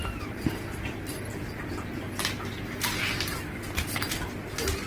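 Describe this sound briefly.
A kitten's paws and claws skittering and scratching on a hard wood-effect floor as it pounces on a feather toy.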